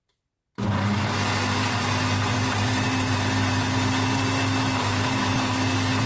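Glass-jar countertop blender switched on about half a second in, running steadily at full speed with a constant motor hum as it blends soy milk, fruit and frozen pieces into a drink.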